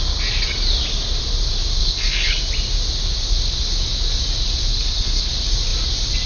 Gōngyuán Road, Jinshan District, New Taipei City - Cicadas
Jinshan District, New Taipei City, Taiwan